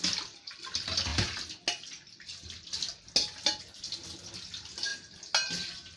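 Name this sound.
kitchen tap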